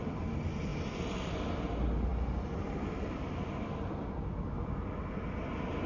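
Cars passing on the road, swishing by about a second in and again around four to five seconds in, heard from inside the cabin of a stationary 1964 Mercedes 220 SB. Under them runs a steady low rumble from the Mercedes' straight-six engine idling.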